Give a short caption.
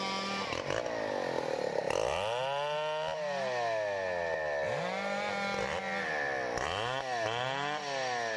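Chainsaw limbing felled trees, revving up into the cut and dropping back to idle over and over.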